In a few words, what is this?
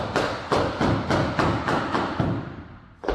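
hammer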